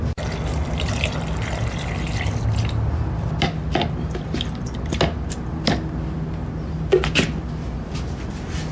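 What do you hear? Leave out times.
Wet soybean pulp being handled out of a damp cloth straining bag into a glass blender jar, with soft rustling and dripping and a scattering of sharp taps.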